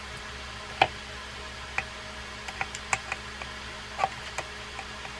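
Small screwdriver working the tiny tie-down plate screws over the anti-reverse dog of an open Penn Spinfisher 4400SS spinning reel: light, scattered metal ticks about a second apart, over a steady low hum.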